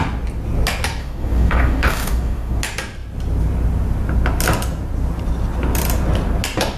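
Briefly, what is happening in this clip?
Hand ratchet clicking in repeated runs as bolts are run down on a 5L40E transmission valve body, over a low steady hum.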